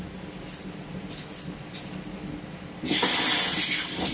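A bathroom sink tap turned on about three seconds in, with water running steadily into the basin for hand-washing. Before that only a faint background hum.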